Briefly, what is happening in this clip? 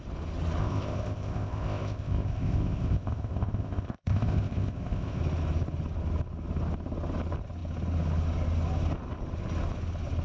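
NH90 military transport helicopter hovering low overhead: a loud, steady rotor and turbine drone with a strong low hum.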